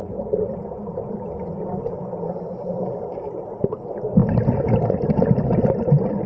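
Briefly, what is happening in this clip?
Scuba diver breathing through a regulator underwater.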